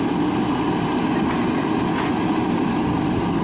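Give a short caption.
JCB 3DX backhoe loader's diesel engine running steadily while the backhoe arm digs and dumps soil.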